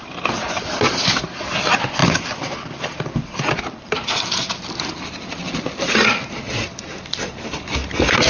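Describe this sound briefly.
Unboxing handling noises: a cardboard liquor box is opened and the bottle's red cloth wrapping is rustled and pulled at. Irregular sharp knocks and taps run throughout.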